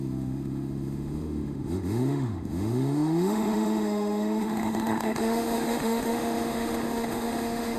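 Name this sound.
motorcycle engine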